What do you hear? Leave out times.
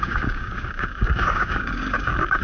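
Dirt bike engine revving up and down again and again while riding a rough trail, with frequent knocks and rattles.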